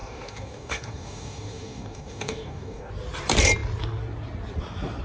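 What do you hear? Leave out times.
A front door being handled and pulled shut.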